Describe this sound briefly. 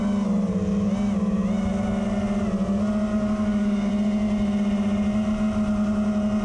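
FPV quadcopter's brushless motors and propellers whining, the pitch following the throttle.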